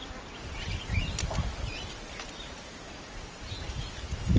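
Short, scattered bird chirps over a low, wavering buzz, which grows loud near the end.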